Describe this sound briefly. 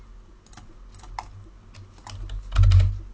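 Computer keyboard being typed on in short irregular bursts of keystrokes, many with a dull low thump.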